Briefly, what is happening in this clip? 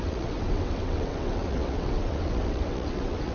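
Wind gusting over the microphone: a steady low rushing noise with no distinct events.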